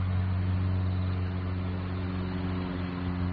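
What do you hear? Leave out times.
Light aircraft's piston engine and propeller running with a steady drone.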